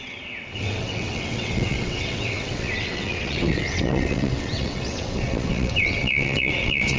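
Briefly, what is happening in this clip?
Small birds chirping and twittering in trees, many short calls overlapping.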